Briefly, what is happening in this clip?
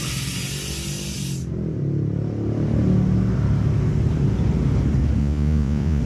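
Electric grinder with a thin abrasive disc running steadily.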